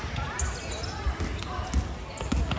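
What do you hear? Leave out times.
Basketballs bouncing on a hardwood court in a large, echoing sports hall, with players' and onlookers' voices mixed in.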